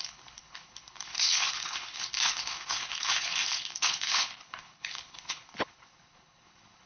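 Plastic wrapping crinkling in the hands as a small rubber keychain is unwrapped. It comes in irregular rustles and crackles, with the loudest about one and a half, two and a half and four and a half seconds in, and stops about five and a half seconds in.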